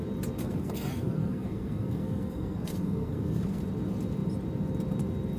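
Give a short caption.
Cabin noise inside an Airbus A320neo.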